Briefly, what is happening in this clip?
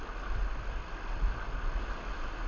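White-water river rapids rushing steadily around a kayak, with a few brief low thumps.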